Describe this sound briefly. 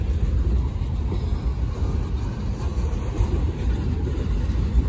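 Freight cars of a long CSX manifest train rolling steadily past close by: a continuous low rumble with wheels clacking over the rail joints and a few louder clanks.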